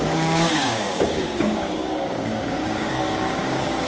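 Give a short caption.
Gas chainsaw running at high revs while cutting wood.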